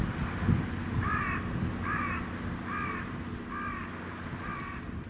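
A crow cawing five times in an even series, the calls a little under a second apart, over a low rumble of wind on the microphone.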